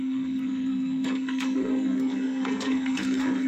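Canon LBP215X laser printer running a print job. Its motor starts up with a steady hum, with scattered light clicks from the paper feed as a sheet is drawn through and sent out to the output tray.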